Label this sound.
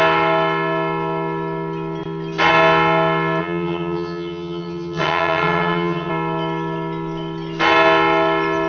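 bell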